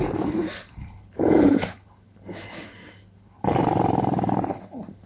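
Lhasa Apso puppies growling during rough play: several short growls, then a longer growl starting suddenly about three and a half seconds in.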